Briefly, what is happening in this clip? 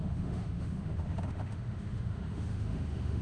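Steady low rumble of street traffic.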